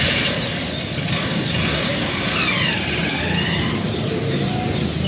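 A motor vehicle's engine running, a low steady rumble, with a short hiss right at the start.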